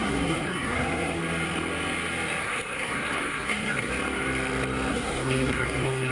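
Single-cylinder four-stroke engine of a 1984 Honda ATC 110 three-wheeler running under way, its pitch stepping up and down with the throttle, with a brief let-off a little after two and a half seconds in.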